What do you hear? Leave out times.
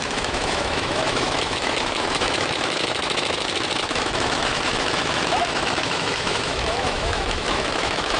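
Several paintball markers firing rapidly and continuously, a dense crackle of overlapping shots.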